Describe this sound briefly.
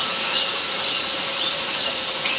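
Insects trilling steadily on one high, even pitch, slowly getting louder.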